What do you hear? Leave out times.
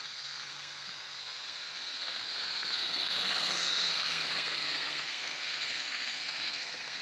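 Model train running round a layout.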